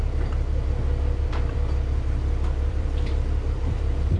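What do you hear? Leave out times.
Sportfishing boat's engines running underway, a steady deep drone with a faint hum above it.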